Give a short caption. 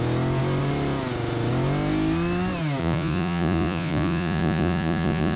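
Stihl MS 881 chainsaw's 121.6 cc two-stroke engine, brand new and being run in.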